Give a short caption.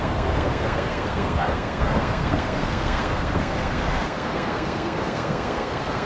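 Steady rush of wind buffeting the microphone mixed with water streaming and splashing along the hull of a sailboat sailing fast downwind.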